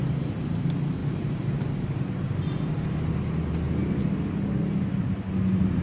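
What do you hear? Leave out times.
Steady low background rumble, with a few faint light clicks as hose nose pliers work the hose clips on the engine's small vacuum hoses.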